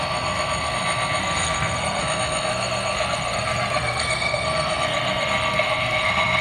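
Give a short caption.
Model train running past on the layout.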